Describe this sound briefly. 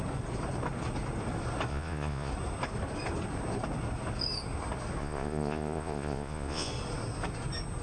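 Ex-New York City Transit R-30 subway car running along the track, heard from inside the car. A steady, loud rumble from the running gear, with irregular clicks of the wheels over the rail and a few brief high squeaks.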